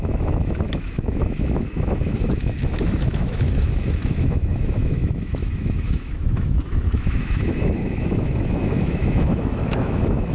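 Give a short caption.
Wind buffeting the microphone of an action camera on a mountain bike riding fast down a dirt trail. Under the wind, tyres run over dirt and the bike rattles with a steady stream of small knocks from bumps.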